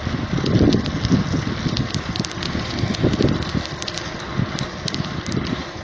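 Outdoor wind and handling noise on a handheld phone's microphone: a steady rush with many scattered crackles and irregular low bumps.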